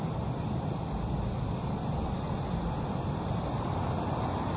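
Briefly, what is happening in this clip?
Steady vehicle rumble.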